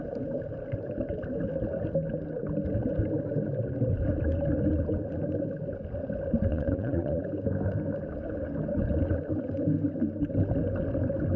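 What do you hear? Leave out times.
Muffled underwater sound from scuba divers: a steady low drone with uneven gurgling and rumbling from exhaled regulator bubbles.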